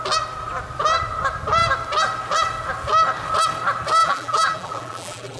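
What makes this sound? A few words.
goose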